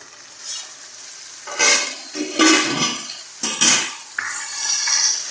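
A wooden spoon scraping and stirring in a steel cooking pot, three strokes about a second apart, then a steady sizzle as carrots fry in a pan near the end.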